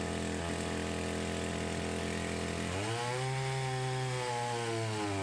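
A small engine running steadily; its speed rises about three seconds in, holds at a higher pitch, then drops back near the end.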